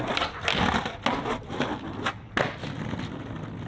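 Skateboard wheels rolling on concrete, with a scraping slide along a ledge and several sharp clacks of the board popping and landing.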